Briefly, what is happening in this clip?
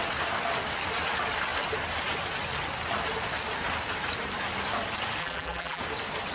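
Steady soft rain, a dense patter of small drops.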